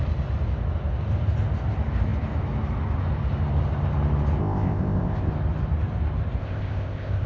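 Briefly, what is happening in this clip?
A freight train hauled by two TasRail TR-class diesel locomotives passes close by, the locomotives' diesel engines running under load. The long rumble of container wagons rolling over the rails follows.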